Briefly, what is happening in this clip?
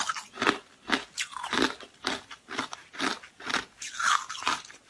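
A person biting and chewing red-coloured ice domes.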